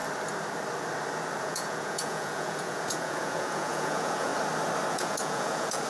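Stainless steel tongs clicking against a steel tray and wire mesh as slices of marinated jerky meat are laid out: about six sharp clicks, three in quick succession near the end. Under them runs a steady fan-like whir.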